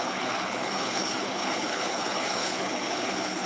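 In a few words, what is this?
turboprop aircraft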